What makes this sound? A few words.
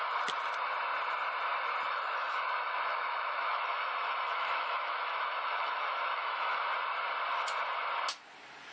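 CB radio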